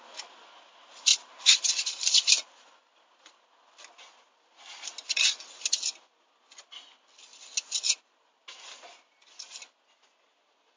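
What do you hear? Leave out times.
Steel pointing tool scraping mortar against brick as mortar is pressed and struck into the joints of brickwork, in short, irregular scraping strokes with brief pauses between them.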